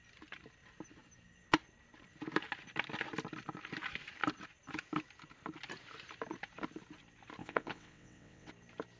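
A run of irregular crackles and clicks close to the microphone, with one sharp click shortly before the main cluster, which is densest in the middle few seconds and then thins out.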